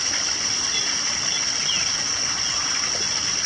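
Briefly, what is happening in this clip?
Morning countryside ambience: a steady high-pitched insect drone.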